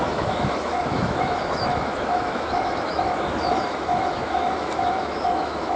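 Railway level-crossing warning bell ringing at a steady on-off beat, over the low rumble of a train pulling away, with small birds chirping now and then.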